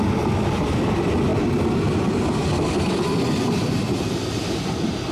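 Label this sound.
metro train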